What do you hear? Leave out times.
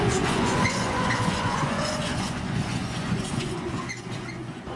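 Container freight train's wagons rolling past, wheels clattering over the rails with thin squealing tones now and then.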